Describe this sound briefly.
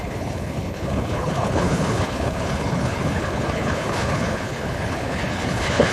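Ocean surf breaking and washing up a sandy beach, with wind rumbling on the microphone.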